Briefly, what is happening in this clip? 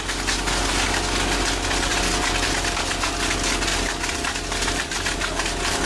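Ready-mix concrete truck running while wet concrete pours down its metal chute into a form.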